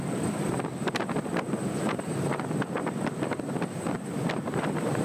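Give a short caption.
Speedboat running at high speed: a steady loud engine drone mixed with the rush of water off the hull, and wind buffeting the microphone throughout.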